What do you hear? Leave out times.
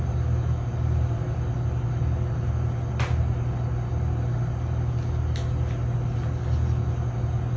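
Steady low hum, with a few faint clicks.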